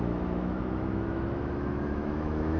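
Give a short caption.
Yamaha FZ6 Fazer's 600 cc inline-four engine pulling steadily in traffic. Its pitch rises slowly as the bike gathers speed.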